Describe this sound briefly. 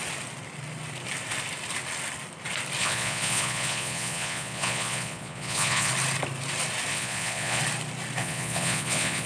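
Plastic-gloved hands rubbing marinade into a whole raw chicken: plastic crinkling and wet squishing.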